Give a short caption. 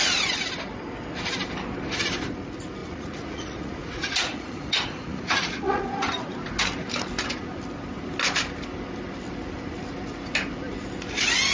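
Electric straight-thread rebar socket wrench with a 2400 W motor running with a high whine.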